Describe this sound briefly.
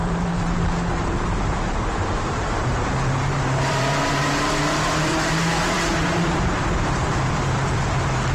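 Ferrari 360 Spyder's V8 engine running loud inside a road tunnel, heard from the cabin under heavy wind and road noise.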